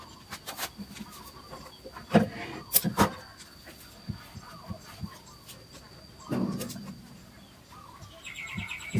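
Wooden knocks and a duller thump as panels of a wooden speaker cabinet are handled and fitted, with a short run of quick bird chirps near the end and a faint steady high tone underneath.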